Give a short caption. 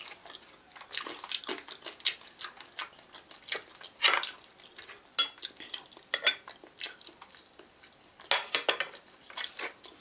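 Close-up eating sounds from a person eating fish by hand: chewing and mouth sounds, with irregular clicks and clinks as fingers and food touch the glass bowls.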